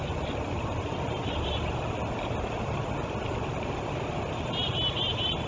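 Steady rush of river water, with a bird's short high calls, four in quick succession about five seconds in.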